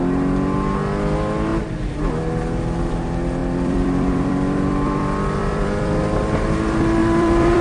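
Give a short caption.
Porsche 981 Cayman GT4's flat-six engine heard from inside the cabin, accelerating hard with the pitch climbing and dropping back at each upshift.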